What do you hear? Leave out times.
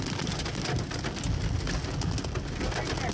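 Hail and heavy rain drumming on a car's roof and windshield, heard from inside the cabin: a dense, unbroken clatter of small hits, with a low rumble of the moving car underneath.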